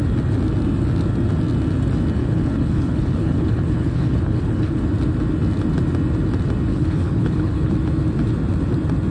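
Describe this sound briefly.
Steady low rumble inside the cabin of a Boeing 737 as it moves: engine noise and the aircraft's own rumble, with a faint steady hum.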